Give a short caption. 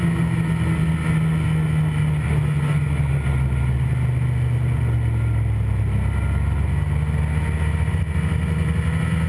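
Ski-Doo Grand Touring 600R snowmobile's two-stroke twin engine running steadily under way.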